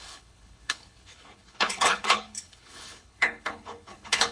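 Metallic clinking and scraping as the new Bosch wideband O2 sensor is screwed and tightened into the exhaust pipe's oxygen-sensor port, in a short click and then three separate bursts.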